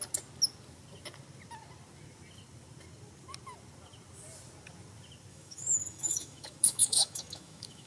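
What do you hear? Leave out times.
Baby monkey squeaking.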